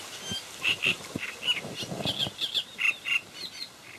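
A bird calling over and over in short, high chirps, many of them in pairs, a few each second.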